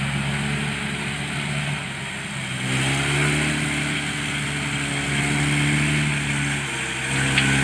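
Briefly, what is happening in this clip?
Diesel dump truck engine working hard through loose sand, running steadily under load.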